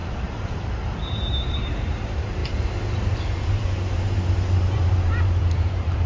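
Football match ambience: a steady low rumble with faint distant shouts, and one short, high whistle blast about one and a half seconds in.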